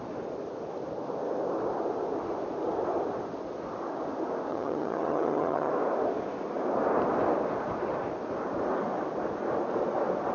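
Jet airliner's engines heard at an airport: a steady rushing noise that grows gradually louder in uneven swells.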